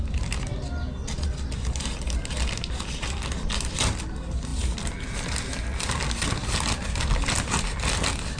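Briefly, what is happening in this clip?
A plastic courier mailer bag crinkling and tearing as it is cut and pulled open by hand, with irregular rustling and a few sharper, louder crackles scattered through.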